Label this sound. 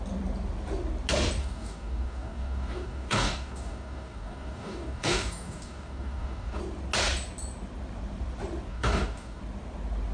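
throwing spike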